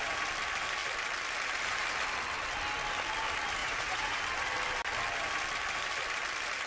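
Sustained applause from a crowd, with faint voices in it, fading out near the end.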